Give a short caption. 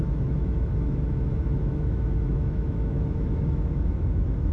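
Inside the cabin of a Boeing 757 on final approach: a steady low rumble of airflow and its Rolls-Royce RB211-535 turbofans.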